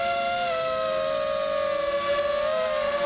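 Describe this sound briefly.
FPV quadcopter's motors and propellers whining: a loud, steady hum of several close pitches that waver and glide slightly as the throttle changes.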